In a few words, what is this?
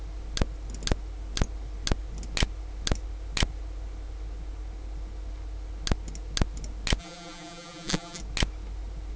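computer clicks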